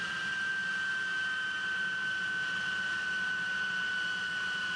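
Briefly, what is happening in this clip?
De Havilland Venom's Ghost turbojet running on the ground: a loud whine over a steady rush.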